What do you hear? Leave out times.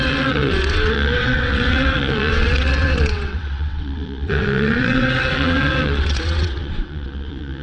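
Snowmobile engine running under changing throttle, its pitch climbing and dropping again and again as the rider speeds up and eases off, over a steady low rumble.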